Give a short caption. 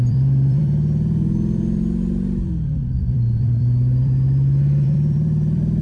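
Vortech V3-supercharged Fox-body Mustang engine accelerating hard, heard from inside the cabin.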